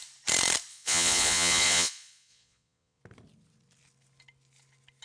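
Cordless impact driver hammering a nylock nut tight with a 9/16 socket on the steel bracket plate of an air bag kit. It gives a short burst, then one lasting about a second that stops about two seconds in. Faint clicks of the metal plate being handled follow.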